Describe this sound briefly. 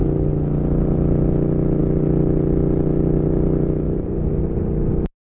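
2017 Triumph Street Twin's 900 cc parallel-twin engine, through a Termignoni two-into-one full exhaust, accelerating onto the highway.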